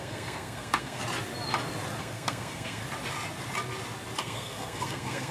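Boneless chicken sizzling on a large flat metal tawa, a steady hiss, while a perforated metal spatula scrapes and taps across the hot plate, giving sharp clicks roughly every second.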